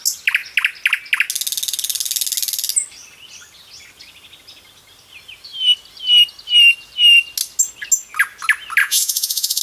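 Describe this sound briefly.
Birdsong on a repeating background loop: high chirps and fast trills with a longer buzzy trill.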